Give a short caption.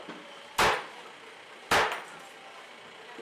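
Heavy cleaver chopping through tuna flesh and bone onto a wooden block: seven loud, sharp whacks at uneven intervals, the last three in quick succession, over steady background noise.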